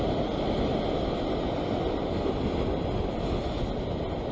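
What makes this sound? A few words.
ocean surf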